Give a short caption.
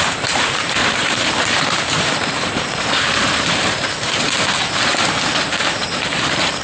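Dry leaves and bamboo stalks rustling as they are handled and pushed aside by hand, with many short sharp clicks and snaps scattered through.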